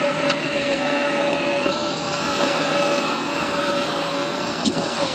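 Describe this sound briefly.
Concrete road-paving machinery running.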